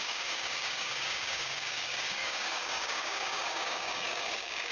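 Electric drill running steadily while it bores a hole into copper pipe.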